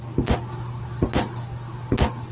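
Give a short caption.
Punch needle piercing fabric stretched taut in an embroidery hoop.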